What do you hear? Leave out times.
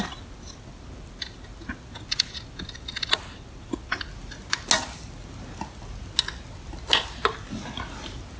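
Scattered small clicks, taps and scrapes as a circuit board and a large electrolytic capacitor are handled and the capacitor's solder joints are worked with a soldering iron to free it from the board.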